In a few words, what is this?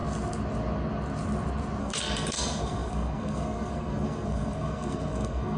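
surgical instruments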